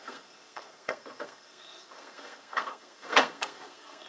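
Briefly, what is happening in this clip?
A new radiator being lowered and set into a 1991 Ford F-150's engine bay: a run of irregular knocks, clicks and scrapes as it bumps against the shroud, brackets and lines.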